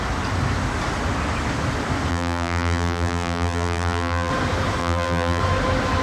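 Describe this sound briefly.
Container freight train's wagons rumbling steadily over the rails as the train runs away.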